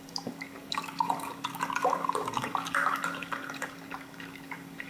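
Milk pouring from a carton into a drinking glass, splashing and gurgling for two or three seconds from about a second in.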